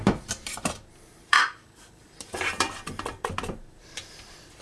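Handling of a Thermomix mixing bowl: its plastic lid and a plastic insert are worked off the stainless-steel bowl, giving a series of clicks and knocks, with a brief ringing squeak about one and a half seconds in.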